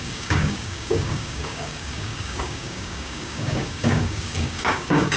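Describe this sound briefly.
Wooden spatula stirring and scraping a dry minced-chicken mixture in a nonstick kadai, with irregular knocks against the pan.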